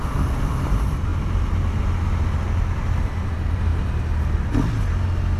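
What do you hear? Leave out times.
Triumph T100 motorcycle's parallel-twin engine running steadily under way, with wind and road noise.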